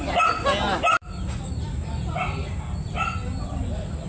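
A dog barking twice in quick succession over people talking; the sound then cuts off abruptly and gives way to quieter background voices.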